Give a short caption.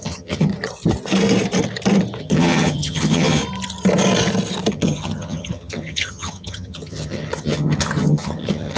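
Freezer frost being bitten and chewed: irregular crunching in clusters, with short quieter pauses between mouthfuls.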